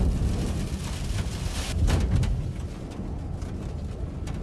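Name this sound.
wind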